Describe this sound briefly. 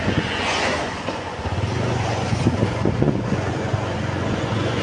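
Steady engine hum and road noise of a moving motor vehicle, heard from on board.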